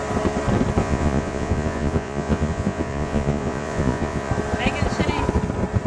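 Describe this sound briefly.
Water splashing and lapping beside a boat for the first part.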